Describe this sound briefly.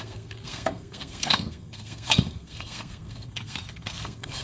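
Hand wire brush scrubbing rust off a truck's lower shock-absorber stud in quick back-and-forth strokes, metal bristles rasping on metal.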